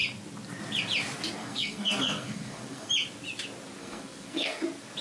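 Young chickens peeping: about a dozen short, high, downward-sliding cheeps at an uneven pace, faint.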